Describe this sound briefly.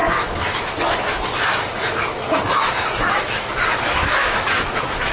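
Two Boxer dogs play-fighting, making short, irregular dog noises and breaths.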